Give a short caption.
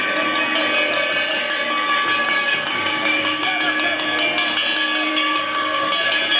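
Ritual metal bells and a brass plate ringing and jingling without a break, shaken in a quick, even rhythm, with many overlapping ringing tones.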